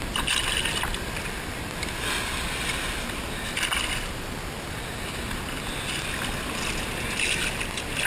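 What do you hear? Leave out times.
Shallow salt water sloshing and splashing while a small hooked fish is fought in and lifted out of the water.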